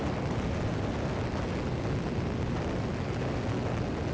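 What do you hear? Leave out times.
Road, engine and wind noise from a vehicle driving along a highway, picked up by a GoPro 7 mounted on it.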